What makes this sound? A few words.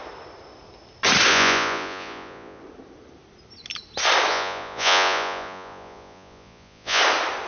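revolver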